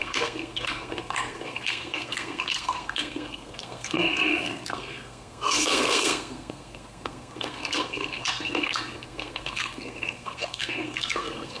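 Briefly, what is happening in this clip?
A person eating spicy chicken feet by hand, sucking the meat off the bones and chewing with wet smacking and slurping mouth sounds, with a few louder bursts now and then.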